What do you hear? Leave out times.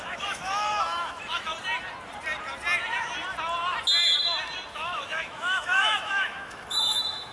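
Referee's pea whistle blown in five short blasts, spread through the stretch, over the shouting voices of youth footballers.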